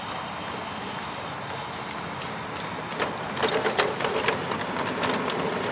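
Small ridable live-steam locomotive crawling slowly over the track: a steady hiss, then from about halfway an irregular run of sharp clicks and clanks as it rolls along.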